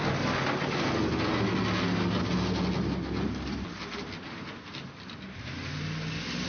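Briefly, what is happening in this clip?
Ford pickup truck's engine revving hard and rising and falling in pitch as the truck power-slides through a muddy field, its spinning wheels throwing up a spattering hiss of mud.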